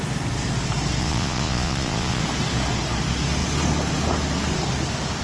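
Motorcycles, scooters and cars driving through shallow floodwater: engines running and water swishing around the wheels, with a steady low rumble.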